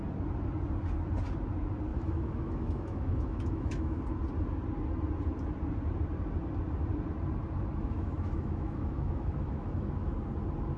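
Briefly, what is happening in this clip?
Steady rumble of an Airbus A350-900's engines and airflow heard inside the economy cabin, with a few faint clicks over it.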